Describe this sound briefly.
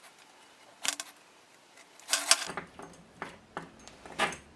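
Metal clicking and scraping as a flat screwdriver blade works at the chrome end fitting of a flexible stainless-steel shower hose, the hose's coiled metal sheath rattling.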